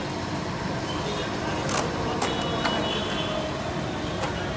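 Steady rushing road noise from a moving vehicle in town traffic, with a few sharp clicks or knocks about one and a half, two, two and a half and four seconds in.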